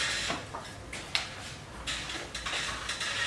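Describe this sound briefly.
Pencil drawing on paper: rasping strokes.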